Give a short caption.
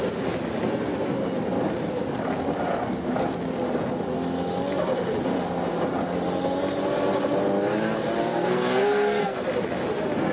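Turbocharged RB26 straight-six (T04Z turbo) in a Toyota Altezza race car under hard driving, heard from inside the cabin. The engine note climbs in pitch and drops back again and again as it accelerates and comes off the throttle.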